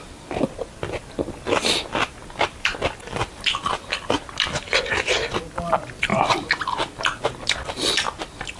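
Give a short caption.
Close-miked chewing and biting of a man eating fish curry and rice by hand: soft, irregular wet mouth clicks and crunches.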